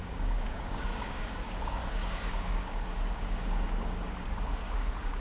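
Car driving along a city road, heard from inside the cabin behind the windscreen: steady rumble of tyres and engine with wind noise.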